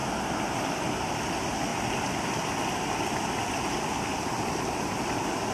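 Steady rush of stream water spilling over a small weir, with water splashing as a cement pipe is lifted out of the stream and drains.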